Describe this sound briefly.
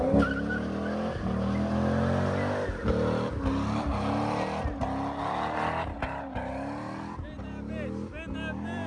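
A Corvette's LS3 V8 revs hard as its rear tyres spin and squeal through donuts.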